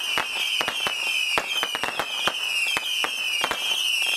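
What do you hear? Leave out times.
A 1,000-shot missile barrage firework firing continuously in rapid succession: a dense stream of overlapping whistles, each dropping in pitch, over constant sharp pops and cracks.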